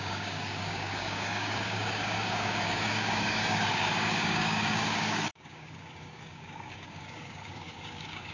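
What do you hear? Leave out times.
Sonalika DI-47 RX tractor's diesel engine working hard as it pulls a fully loaded trolley.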